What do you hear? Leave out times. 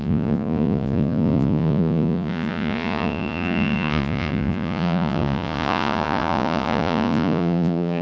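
Rally cars driving past one after another at full throttle, their engines rising in pitch and dropping back at each gear change.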